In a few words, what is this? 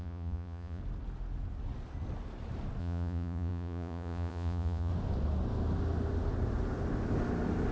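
outboard motor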